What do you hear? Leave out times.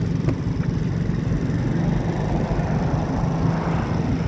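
Motor scooter engine running and revving.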